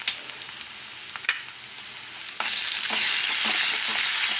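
Sliced onions and dried red chillies sizzling in hot oil in a kadai, with two sharp taps in the first second and a half. A little over halfway through the sizzling jumps louder and stays loud as ginger paste is stirred into the hot oil.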